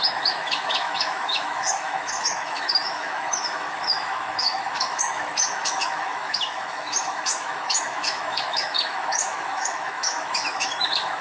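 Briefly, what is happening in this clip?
Juvenile male sunbird singing a long run of quick, thin, high-pitched chirps and twittering trills, over a steady background hum.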